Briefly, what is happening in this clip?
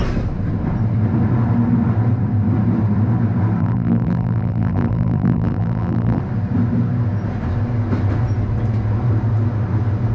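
Hakodate city tram running along the street, heard from inside the passenger car: a steady low hum with rolling noise from the rails.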